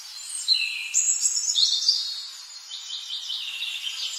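High-pitched bird chirping: many short overlapping calls and quick pitch glides, loudest in the first half.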